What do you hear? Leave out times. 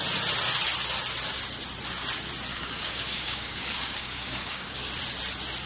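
Wood-processing machinery running.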